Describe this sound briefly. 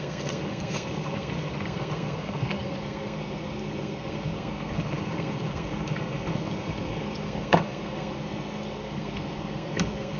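Stainless steel pot of seafood noodle soup at a rolling boil: steady bubbling, with a few sharp metal clinks of a ladle against the pot.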